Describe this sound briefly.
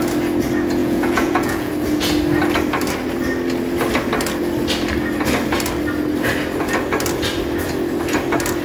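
Hit-and-miss stationary engines running together, with irregular sharp knocks over a steady hum.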